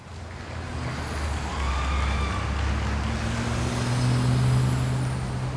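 Road traffic: a passing vehicle's engine drone fades in, grows louder to a peak about four and a half seconds in, then drops back.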